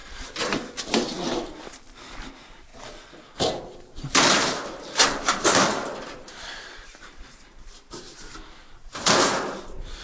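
Sheet-metal barbecue grill panels thrown into a pickup bed onto a gas grill and other scrap metal, landing with several loud clattering metal crashes between about four and six seconds in and again near the end.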